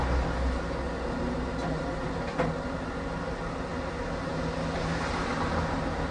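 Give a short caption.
Tram running along the track, heard from the driver's cab: a steady rumble and hum.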